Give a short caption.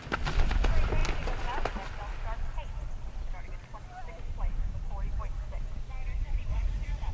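Indistinct voices of bystanders talking under outdoor noise.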